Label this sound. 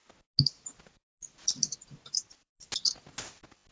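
computer keyboard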